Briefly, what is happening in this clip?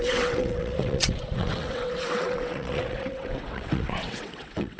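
Wind buffeting the microphone and choppy water moving around a bass boat.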